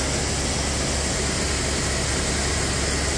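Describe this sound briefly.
Airbus H125 (AS350 B3 Ecureuil) helicopter in flight, heard from inside the cabin: a steady, unbroken drone of its single Arriel 2B turbine and main rotor, heaviest in the deep low end.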